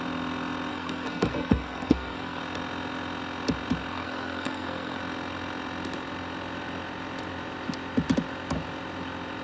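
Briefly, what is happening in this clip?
Asus X543UA laptop running with a steady hum of several fixed tones from its cooling fan and hard drive. Irregular sharp clicks and knocks are scattered through, in clusters.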